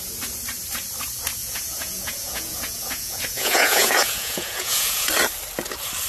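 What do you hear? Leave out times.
A cleaver scraping scales off large fish on a stone slab.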